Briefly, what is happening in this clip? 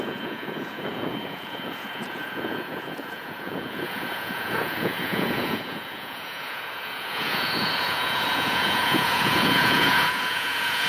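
BNSF double-stack container train approaching and passing, its diesel locomotive and wheels on the rails growing steadily louder. A steady high-pitched wheel squeal sounds throughout.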